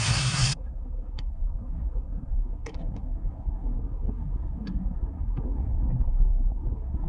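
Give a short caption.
Water of a small waterfall splashing down a rock face, a steady rushing hiss over a steady low hum.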